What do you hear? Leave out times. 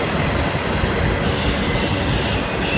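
CSX autorack freight cars rolling across a steel girder railroad bridge: a steady rumble and clatter of wheels on rail.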